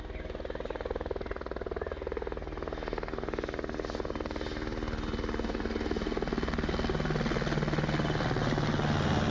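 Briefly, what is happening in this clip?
Helicopter passing overhead.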